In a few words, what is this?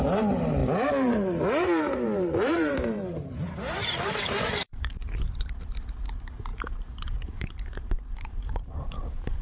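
cat chewing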